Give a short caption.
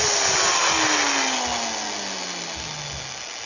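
Electric hand-held angle grinder, no disc fitted, running free.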